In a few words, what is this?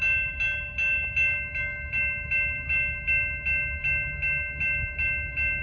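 crossing bell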